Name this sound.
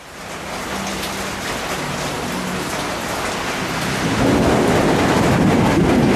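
thunderstorm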